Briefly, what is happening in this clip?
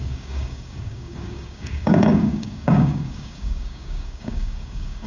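Metal parts knocking and clinking together as they are handled: a steel sleeve or ring set against a cast housing.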